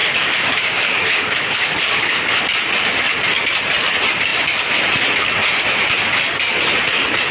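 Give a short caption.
Several power looms with jacquard heads running at once: a dense, steady mechanical clatter of rapid, close-packed ticks.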